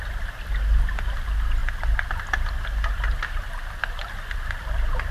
under Glendale Bridge, St. Catharines, ON, Canada - The Twelve | Under Glendale Bridge
The first recording was made with an H2n placed on the ground in the reverberant space under the Glendale Avenue Bridge crossing the Twelve Mile Creek. The site was the west side on a trail maybe 10 meters above creek level (variable because of nearby hydroelectric power generation) and perhaps about the same distance to the underside of the bridge. The second recording is 62 meters away on the pedestrian bridge where I dropped a hydrophone into the water; the current was quite swift. The bridge was built in 1975 replacing a single lane bridge built in 1912 and its story includes local government amalgamation and the rise of shopping centres in North America; the Pen Centre on Glendale Avenue was built in 1958.